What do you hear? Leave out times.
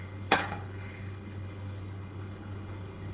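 A glass bowl set down on a hard counter.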